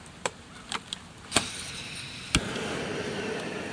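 Gas camp stove being lit: a few sharp clicks from the igniter and valve, the loudest about two and a half seconds in, after which the burner catches and runs with a steady hiss.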